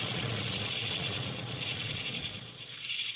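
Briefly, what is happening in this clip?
Battery-powered toy locomotive's small motor and gears whirring and rattling on plastic track as it pushes a brake van and wagon up an incline.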